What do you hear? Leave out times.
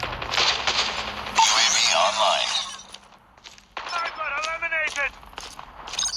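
Bursts of rapid gunfire and sharp shot sounds from a mobile shooter game's soundtrack.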